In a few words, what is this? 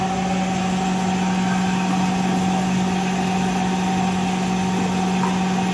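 wood planer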